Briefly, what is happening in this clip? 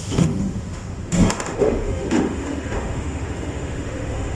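MF 67 Métro car's sliding doors opening after the manual latch handle is lifted.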